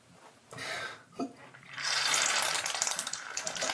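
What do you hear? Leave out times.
Air and blood sputtering and crackling out of a freshly cut wound in the side of the chest, a bronchopleural cutaneous fistula letting air from the lung escape through the skin.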